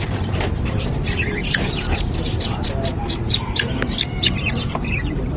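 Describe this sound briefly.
Small birds chirping.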